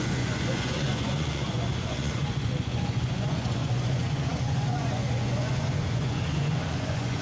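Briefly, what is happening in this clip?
A vehicle engine idling steadily, with people talking in the background.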